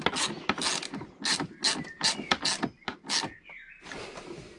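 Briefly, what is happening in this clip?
Socket ratchet clicking in quick runs of strokes as bolts in the engine bay are worked, with short pauses between runs.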